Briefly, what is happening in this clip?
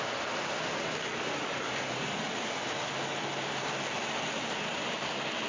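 OO gauge model trains running on the layout.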